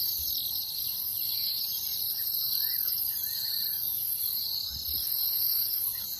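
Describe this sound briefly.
Steady, high-pitched chorus of insects chirring in the bush, with a faint low rumble underneath.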